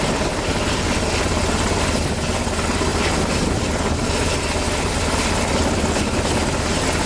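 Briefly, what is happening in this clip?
Sikorsky HH-60 Jayhawk helicopter flying close by, its main rotor and twin turbine engines running loud and steady.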